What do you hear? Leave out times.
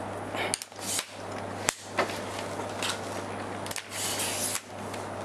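Simpex VCT 690 tripod being extended by hand: irregular clicks, knocks and rubbing as its telescoping legs and centre column are pulled out and their locks worked, over a low steady hum.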